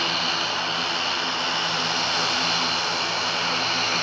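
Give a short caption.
Airbus C295 turboprop, its twin Pratt & Whitney PW127 engines and propellers running steadily as it taxis: an even engine hum with a broad hiss and a high whine.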